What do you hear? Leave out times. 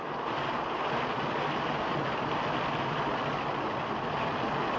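Steady rush of fast-flowing water pouring out of a concrete culvert.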